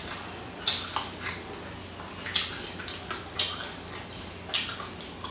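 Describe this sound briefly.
Wet mouth sounds of eating by hand.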